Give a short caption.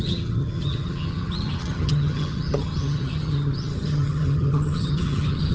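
Small birds chirping over and over, short high notes, over a steady low rumble.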